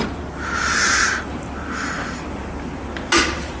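Vestel-built front-loading washing machine just after its start button is pressed: mostly quiet with faint hissing twice, then a single sharp click about three seconds in.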